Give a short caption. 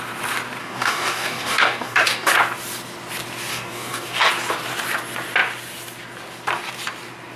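A square sheet of 80 g/m² origami paper rustling and crackling as hands fold it and press the creases flat.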